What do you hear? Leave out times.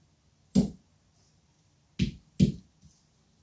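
Green olives being cracked with a hand-held stone on a board, a step in curing them.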